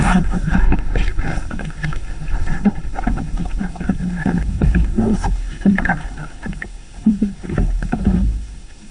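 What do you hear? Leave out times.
Water rushing and slapping along the hull of a small Sabot sailing dinghy under way, with a steady low wind rumble on the microphone.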